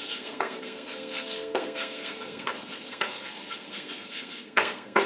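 Chalk writing on a chalkboard: a run of scratchy strokes and light taps as words are written out, with two sharper strokes about four and a half seconds in.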